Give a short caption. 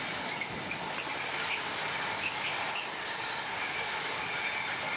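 Freight train of container wagons passing at speed: the steady, loud rush of wheels on the rails.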